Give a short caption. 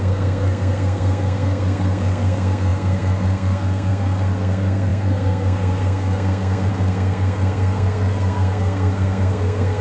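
Kubota combine harvester's diesel engine running steadily with a deep drone and a fast, regular throb.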